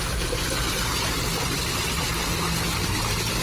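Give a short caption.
A small rock waterfall spilling into a garden koi pond, a steady splashing trickle of water.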